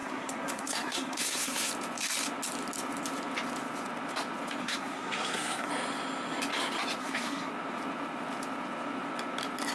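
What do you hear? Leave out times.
Paper and a plastic bag crinkling and rustling in short, irregular crackles as they are handled and spread out on a table, over a steady background hum.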